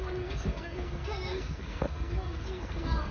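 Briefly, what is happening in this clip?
Steady low rumble of a moving amusement-park ride, with a voice speaking or humming faintly over it.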